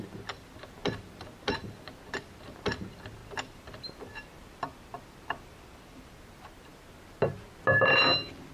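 Hydraulic long ram's hand-pump handle being worked to raise the ram during oil bleeding: a run of sharp metallic clicks, several a second, fading out about five and a half seconds in. About seven and a half seconds in comes one hard click and then a brief, louder metallic rattle.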